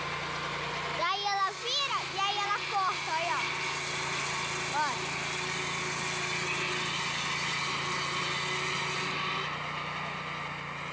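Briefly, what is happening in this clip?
Vectron portable sawmill's engine running steadily under a constant drone.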